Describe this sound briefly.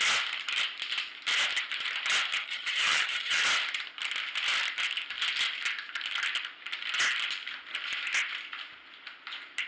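Plastic packaging crinkling and rustling as a sausage is unwrapped.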